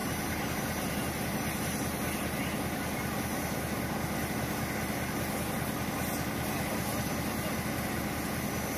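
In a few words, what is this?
diesel locomotive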